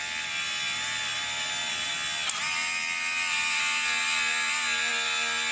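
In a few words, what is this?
rotary tool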